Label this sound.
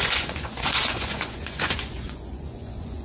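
plastic bag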